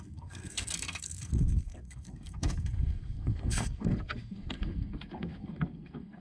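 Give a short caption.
Footsteps, knocks and clicks on a bass boat's deck, with several heavier thumps, over a low rumble of wind and water against the hull.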